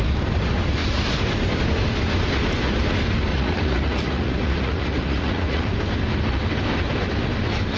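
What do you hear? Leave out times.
A long freight train of loaded crude-oil tank cars rolling past at speed: a steady heavy rumble with the wheels clattering over the rails.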